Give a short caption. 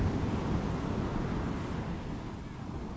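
Atlantic ocean surf breaking and washing up a sandy beach: a steady rush of foaming water that swells and fades as each wave comes in, with three louder surges.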